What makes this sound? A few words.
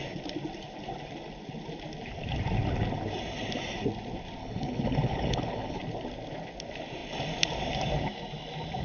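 scuba bubbles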